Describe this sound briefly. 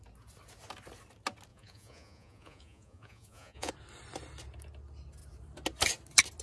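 Scattered light clicks and rattles of rubber hoses and metal hose clamps being worked loose by hand in an engine bay.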